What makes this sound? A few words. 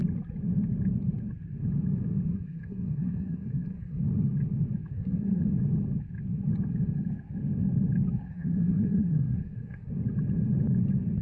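underwater water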